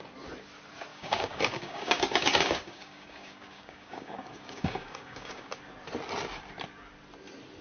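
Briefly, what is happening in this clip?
Mouth sounds of someone eating dry cornflour through a straw.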